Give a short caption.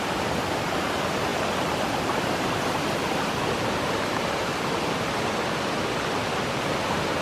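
Toxaway Falls, water sliding down a broad sloping rock face into its plunge pool, making a steady, even rush.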